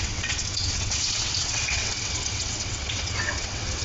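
Chopped garlic sizzling gently in hot oil, with a faint steady hiss and scattered small crackles as it starts to fry.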